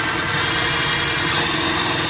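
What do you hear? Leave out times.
Cordless drill with a twist bit drilling through the steel floor pan of a car chassis beneath a roll-cage base plate. It runs steadily.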